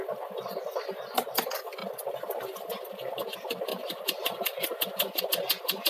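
Rice flour being sifted through a round hand sieve, the sieve tapped and shaken over a steel plate, ending in a fast, even run of light knocks, about eight a second.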